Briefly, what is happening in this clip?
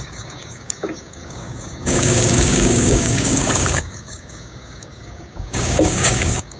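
Chicken pieces frying in a pan of hot oil, a steady crackling sizzle, with a few short clinks of a metal slotted spatula against the pan.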